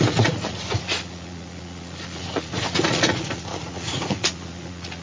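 Light, irregular footsteps and scuffs of a person moving about a small room, over a faint steady low hum.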